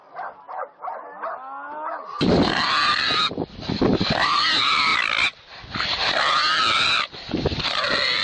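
A dog yips in quick, repeated short cries. Then, about two seconds in, a wild boar seized by a hunting dog squeals loudly in a series of long, wavering screams with short breaks between them.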